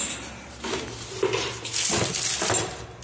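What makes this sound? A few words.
mixer tap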